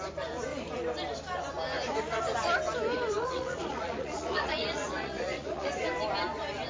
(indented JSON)
{
  "title": "Largo da Estação, Pinhão, Portugal - Estação, Pinhão, Portugal",
  "date": "2014-02-18 12:30:00",
  "description": "Estação, Pinhão, Portugal Mapa Sonoro do Rio Douro Railway Station, Pinhao, Portugal Douro River Sound Map",
  "latitude": "41.19",
  "longitude": "-7.55",
  "altitude": "87",
  "timezone": "Europe/Lisbon"
}